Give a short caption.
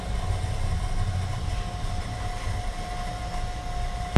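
Inside a Sapporo streetcar.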